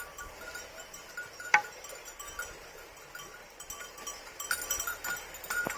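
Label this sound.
goat bell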